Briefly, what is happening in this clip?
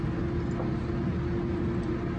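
Four light knocks of glass Erlenmeyer flasks being handled and set down on a paper-covered lab bench, over a steady low hum.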